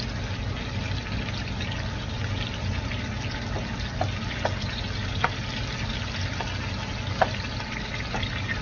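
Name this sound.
frying food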